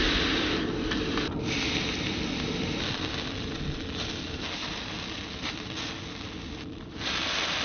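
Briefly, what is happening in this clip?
Squid skewers sizzling in oil on a hot flat steel griddle, the sizzle swelling louder at times.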